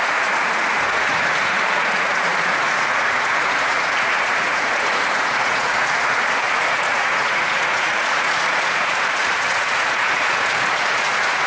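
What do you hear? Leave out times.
An audience applauding steadily and at length.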